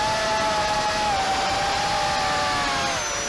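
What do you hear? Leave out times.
Diatone GT R349 HD FPV quadcopter's brushless motors and propellers whining in flight, heard from the onboard camera. The pitch falls and rises with the throttle.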